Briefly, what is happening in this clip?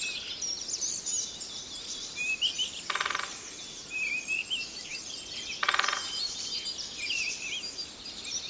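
Several small birds singing and chirping over a light outdoor hiss, with high twittering phrases and a few buzzy trills.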